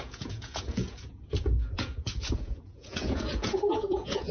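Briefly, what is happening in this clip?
Abyssinian cat jumping and landing on a duvet-covered bed: scattered soft thumps, taps and rustles of paws and bedding at an uneven pace.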